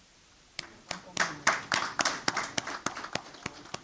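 A small audience clapping briefly. It starts about a second in, is densest for the next second or two, then tapers off to a few scattered claps.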